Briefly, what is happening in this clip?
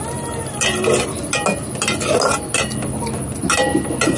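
Ladle stirring eggs in curry in a metal cooking pot, knocking and scraping against the pot's sides many times in irregular clusters, some strikes ringing briefly.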